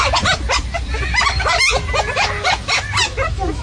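Newborn puppies squealing and whining in a rapid string of short, high cries. The owner takes them to be hungry.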